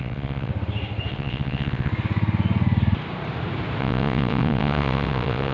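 An engine running with a fast low throb that grows louder and cuts off abruptly about three seconds in, followed by a rushing noise. A few faint high chirps sound about a second in.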